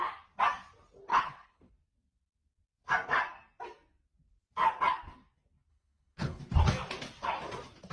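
A small dog barking in short, sharp barks that come in little groups of two or three with pauses between, then a busier run of barking with a thud about six and a half seconds in.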